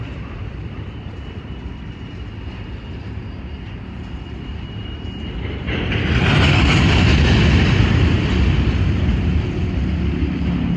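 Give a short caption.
Freight train of covered hopper cars rolling past: a steady rumble of wheels on rail.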